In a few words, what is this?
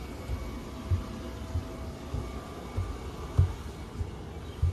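footsteps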